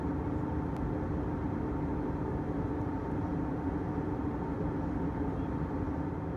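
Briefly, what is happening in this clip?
Steady drone of an airliner cabin in flight.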